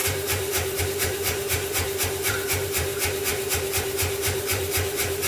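Self-contained pneumatic power hammer running idle: a steady motor hum with the compressor pulsing evenly, about four times a second.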